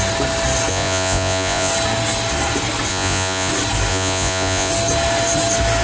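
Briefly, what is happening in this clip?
A sandblast gun blasting abrasive grit onto a motorcycle front brake disc inside a blast cabinet to strip it clean: a steady, loud hiss of air and grit.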